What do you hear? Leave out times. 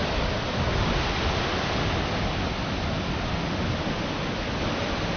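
Ézaro waterfall, where the Xallas river drops about 40 m down granite cliffs into a pool: a steady rush of falling water.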